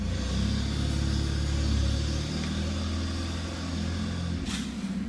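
Low, steady hum of a running motor or engine, easing off a little near the end, with a single click just before that.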